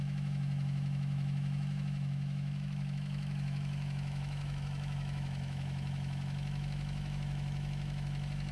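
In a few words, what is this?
car engine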